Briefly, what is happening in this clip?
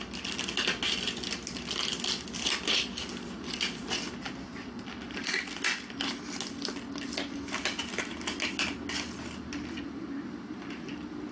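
Paper envelope and plastic wrapping crinkling and rustling as a tightly packed mailer is torn open and a sticker packet unwrapped.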